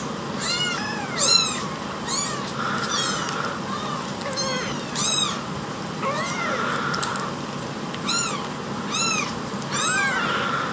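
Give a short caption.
Newborn tabby kittens mewing.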